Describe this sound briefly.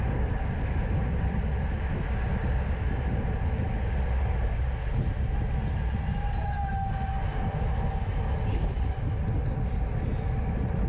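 Steady wind rush and low road rumble buffeting a bike-mounted GoPro's microphone while riding at race speed, with faint thin whining tones over it.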